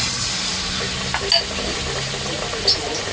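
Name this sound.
frying oil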